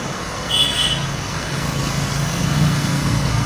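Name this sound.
vehicle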